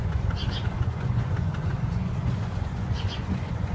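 A steady low hum with two faint, brief high chirps, one under a second in and one about three seconds in.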